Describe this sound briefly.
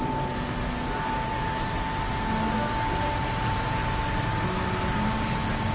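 Steady rumbling restaurant ambience: ventilation noise with a constant high hum and a faint murmur of distant voices.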